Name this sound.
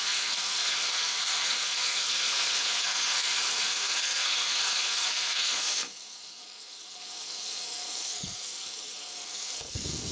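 plasma cutter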